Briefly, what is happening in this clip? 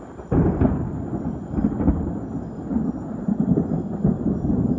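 Thunder.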